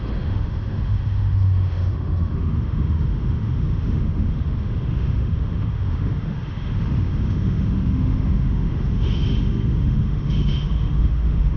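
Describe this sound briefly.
Riding a Honda motorcycle in traffic: steady wind buffeting on the microphone over the bike's engine and tyre rumble.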